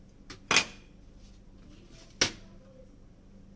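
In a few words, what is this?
tube light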